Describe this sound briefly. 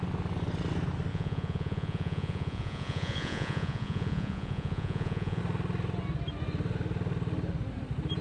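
Motorcycle engine running under way, heard from the rider's seat.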